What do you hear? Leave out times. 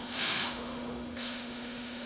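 JQ 6000 laser tube-cutting machine cutting steel pipe.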